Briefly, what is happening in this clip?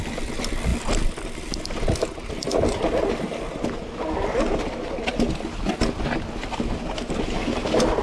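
Mountain bike ridden over a rough, wet trail: steady tyre and trail noise with frequent short rattles and clicks from the bike.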